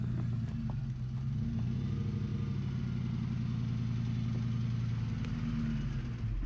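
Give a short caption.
Ford F-150 pickup truck engine running at low revs as the truck creeps past.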